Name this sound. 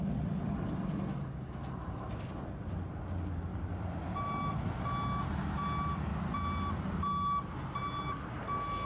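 backup alarm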